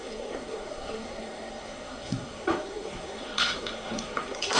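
Kitchen utensils handled on a plastic cutting board: a few light knocks, then a brief louder clatter near the end as the metal ring cutter and knife are set down and picked up. A faint steady hum runs underneath.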